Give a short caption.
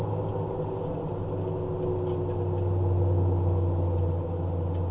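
Honda Civic EG6 heard from inside the cabin at speed on track.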